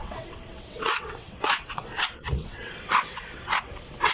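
Small kitchen knife scoring slits into a peeled eggplant: about six short, crisp cuts, roughly one every half second.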